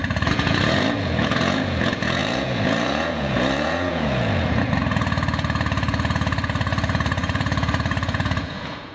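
Yamaha 9.9 HP four-stroke outboard idling steadily, just after an electric key start; the sound falls away shortly before the end.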